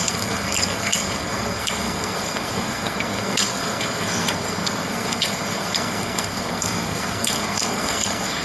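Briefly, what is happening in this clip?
Eating by hand from a steel plate: fingers scrape and gather rice across the metal while chewing goes on.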